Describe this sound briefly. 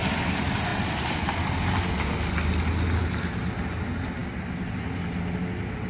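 Motor vehicle noise from road traffic.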